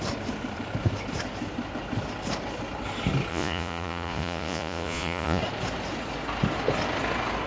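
City street ambience: a steady wash of road traffic noise, with scattered short knocks.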